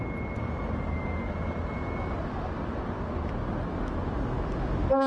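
DAF XF tractor unit's diesel engine running as the loaded artic pulls slowly away. A truck horn blasts loudly near the end.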